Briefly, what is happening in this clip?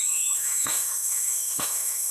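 Steady high-pitched chorus of rainforest insects, with two faint clicks.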